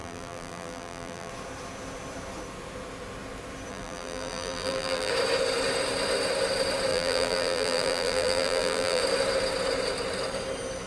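Miyano BND-34S CNC turning center running with a steady hum. About three and a half seconds in, a whine rises, holds steady, and dies away near the end.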